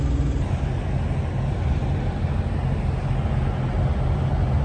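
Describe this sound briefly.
Idling diesel semi-truck engines, a loud, steady low rumble.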